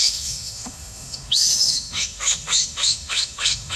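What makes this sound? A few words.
bird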